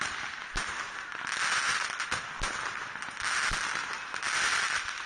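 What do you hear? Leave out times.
Fireworks and firecrackers going off.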